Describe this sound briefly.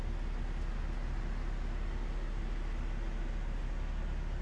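The 2016 Peterbilt 389's 550-horsepower diesel engine idling steadily, heard from inside the cab.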